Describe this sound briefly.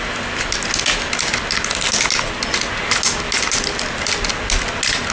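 Typing on a computer keyboard: faint, irregular runs of key clicks with short pauses between bursts.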